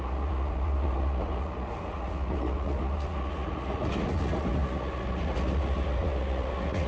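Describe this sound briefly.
Tokyu 5000 series electric train heard from inside the car. The traction motors' whine glides steadily down in pitch as the train slows, over a constant low rumble of wheels on rail.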